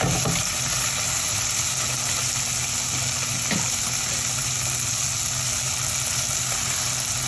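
Mutton pieces sizzling in oil in a nonstick pot, a steady frying hiss. In the first half second a silicone spatula scrapes and knocks through the meat; the sizzle cuts off suddenly near the end.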